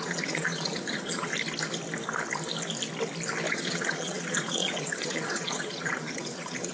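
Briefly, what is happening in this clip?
Water trickling and splashing steadily in a small backyard bird pond.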